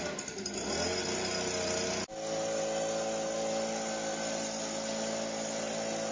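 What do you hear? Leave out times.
Petrol handheld leaf blower running at high throttle, a steady engine whine over the rush of air.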